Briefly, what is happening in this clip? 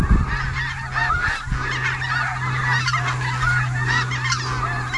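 A flock of snow geese calling.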